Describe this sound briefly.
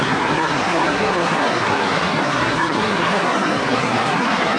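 Steady rush of a shallow mountain stream running over a rocky riffle.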